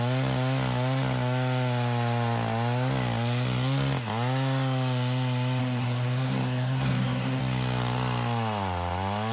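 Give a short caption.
Two-stroke chainsaw cutting wood at full throttle, holding steady under load.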